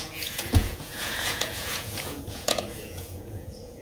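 Small colored counting cubes being handled on a table: a few light knocks and clicks as they are picked up and set down, the sharpest knock about half a second in.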